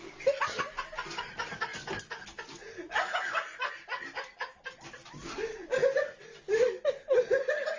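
A person laughing in short repeated bursts, loudest near the end, over many quick knocks and clatters.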